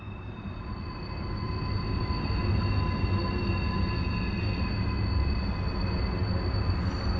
Bolton Hill, Baltimore, MD, 美国 - Train pulling in harmony
Train pulling in behind Fox building
Danielle Hou